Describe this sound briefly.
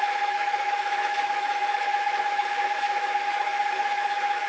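A 40-year-old metal lathe running at steady speed, its drive giving a constant mechanical whine on one steady pitch, while a 0.5 mm drill is fed by hand into the spinning brass.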